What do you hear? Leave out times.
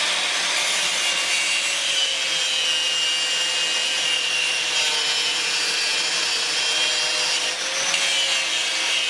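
DeWalt angle grinder running continuously, its disc grinding into the steel of a pickup truck's frame bracket. A steady motor whine that wavers a little in pitch sits under a harsh hiss of abrasion.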